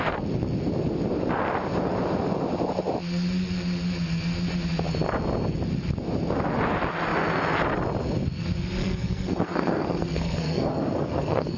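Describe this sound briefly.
Tricopter's electric motors and propellers buzzing, heard from the onboard camera under a steady loud rush of wind on the microphone.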